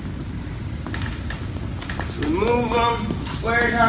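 A voice speaking two short untranscribed phrases in the second half, over low room noise of a gym hall, with a single light knock at the very start.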